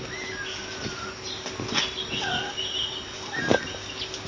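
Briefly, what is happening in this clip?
Young kittens mewing in short, high squeaks, again and again, as they nurse on their mother cat.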